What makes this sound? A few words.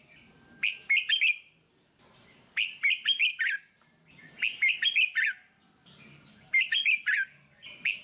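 bulbul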